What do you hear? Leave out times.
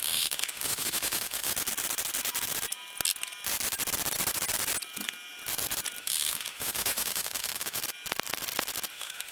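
Welder laying stitch and plug welds on a steel car sill repair panel.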